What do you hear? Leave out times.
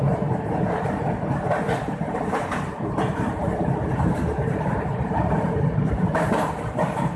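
Passenger train running at speed through a rock tunnel, heard from an open coach door: a loud, steady rumble of wheels on rails and rushing air, with a few sharper clatters now and then.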